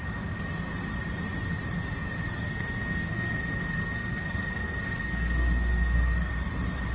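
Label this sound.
machine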